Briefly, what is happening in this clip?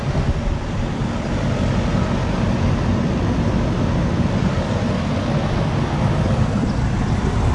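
1983 Carrier Round One central air conditioner's outdoor unit running steadily: compressor and condenser fan going at a constant level, with the fan blowing air out through the top grille.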